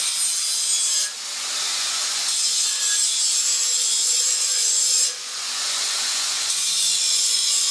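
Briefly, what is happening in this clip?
Angle grinder disc grinding a metal block, throwing sparks: a continuous high-pitched grinding hiss that dips briefly several times.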